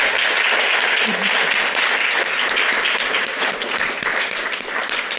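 Audience applauding: many hands clapping in a dense patter that gradually thins and fades toward the end.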